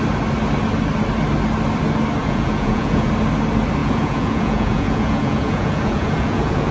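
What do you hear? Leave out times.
Bombardier Innovia APM 100 people mover standing at the platform with its doors open: a steady low hum and rushing noise from the idling car's onboard equipment.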